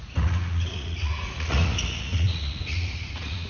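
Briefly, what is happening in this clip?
Neo-hockey play on a wooden gym floor.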